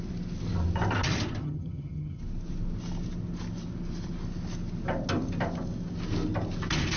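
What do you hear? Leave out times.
Tractor engine idling steadily.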